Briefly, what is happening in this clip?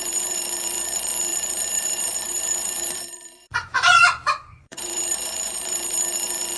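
Countdown-timer alarm.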